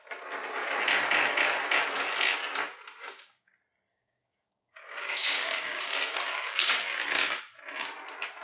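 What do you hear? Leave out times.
Marbles rolling along wooden plank tracks of a chain-reaction machine, in long stretches of rolling broken by sharp clacks of marbles, wooden blocks and dominoes knocking and toppling.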